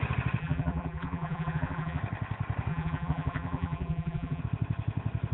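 Snowmobile engine idling steadily with a fast, even putter.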